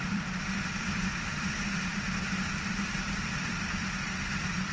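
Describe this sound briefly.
Piper PA-18-150 floatplane's four-cylinder Lycoming engine and propeller running steadily on a water-landing approach.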